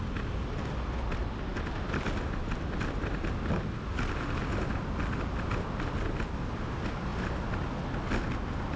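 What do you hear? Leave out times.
Steady wind and road noise from riding a bicycle through city streets, the wind buffeting the microphone, with traffic underneath.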